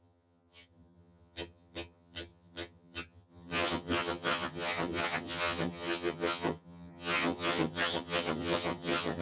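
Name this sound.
slime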